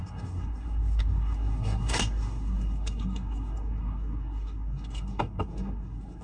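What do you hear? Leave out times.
Metal hand tools clinking, tapping and scraping against the bill hook's metal collar and a steel workbench as the head is fitted back on.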